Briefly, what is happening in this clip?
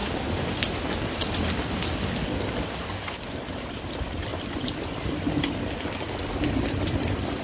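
Thunderstorm rain falling steadily and pattering on surfaces.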